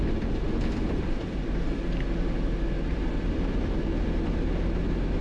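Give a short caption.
Motorhome driving along, heard from inside the cab: a steady low rumble of engine and road noise with no sudden events.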